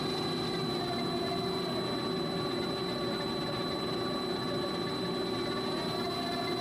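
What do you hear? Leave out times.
Moore G18 CNC jig grinder running.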